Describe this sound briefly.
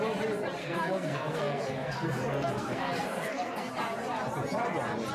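Many people talking at once in pairs across a room, a steady din of overlapping chatter with no single voice standing out.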